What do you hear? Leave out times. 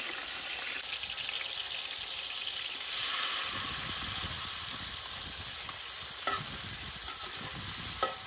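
Red chillies and chopped garlic frying in hot oil in a steel wok: a steady sizzle, with a metal spatula and knife scraping and clicking against the wok.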